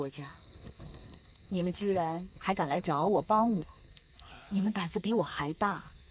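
Crickets chirping in a steady, unbroken high-pitched trill beneath a woman's speech.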